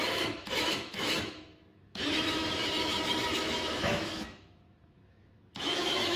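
Badland electric winch motor running in bursts with a steady whine: two short taps, then a run of about two seconds, then another run starting near the end. It is winching the cable that raises and lowers an ATV snow plow blade.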